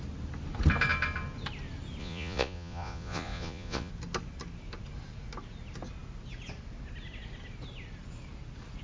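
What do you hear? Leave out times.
Birds chirping over an outdoor background.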